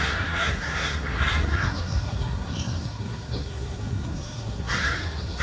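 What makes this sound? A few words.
crow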